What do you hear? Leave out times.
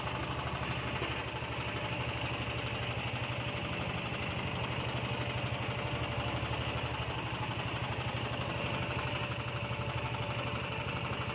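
Boat engine running steadily with an even chugging pulse, loud and close.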